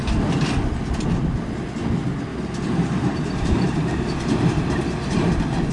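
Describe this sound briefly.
John Deere 6300 tractor's diesel engine running steadily under load while it drives a John Deere 328 small square baler, whose plunger and pickup clatter continuously as hay is baled.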